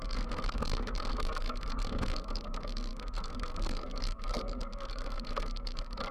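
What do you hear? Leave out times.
Mountain bike riding on a dirt trail, heard through an action camera's microphone: a steady rush of wind and rolling rumble and rattle, with a few sharp knocks from bumps.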